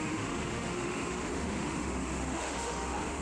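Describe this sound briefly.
Diesel trucks and a Scania coach driving up the loading ramp onto a ferry's vehicle deck, their engines running as a steady, loud rumble heard from inside the deck.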